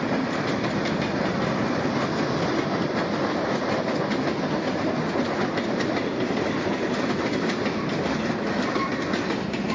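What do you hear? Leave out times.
Freight train cars (covered hoppers) rolling steadily past a grade crossing: a continuous rumble of wheels on rail with dense clickety-clack from the wheels over the joints.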